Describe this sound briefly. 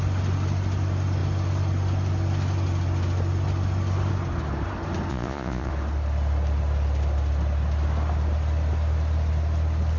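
Flat-fender Jeep's four-cylinder engine running steadily under way, heard from inside the canvas-topped cab over road noise.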